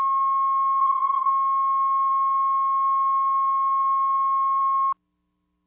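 Steady 1 kHz line-up test tone, the reference tone laid with colour bars at the head of a broadcast videotape for setting audio levels. It sounds as one unwavering beep and cuts off suddenly about four and a half seconds in.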